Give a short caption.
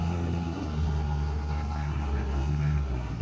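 Pickup truck engine idling on a chassis dynamometer.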